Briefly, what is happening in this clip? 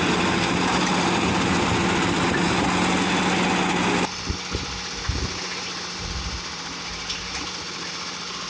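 Heavy truck diesel engine running steadily and loudly at a constant pitch.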